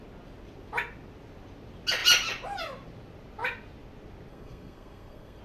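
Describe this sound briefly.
Alexandrine parakeet calling.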